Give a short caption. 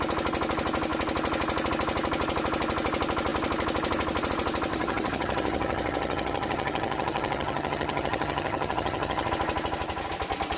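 Boat engine running steadily with a rapid, even beat.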